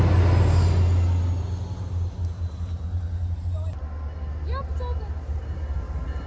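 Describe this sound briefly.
MBTA commuter rail train pulling out past the platform.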